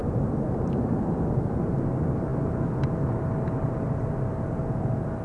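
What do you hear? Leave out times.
Boeing 777-200 airliner on final approach with its landing gear down: a steady low engine rumble.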